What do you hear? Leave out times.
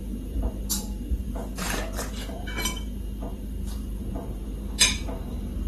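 Metal spoon clinking against a ceramic plate of rice while scooping: several short, sharp clinks.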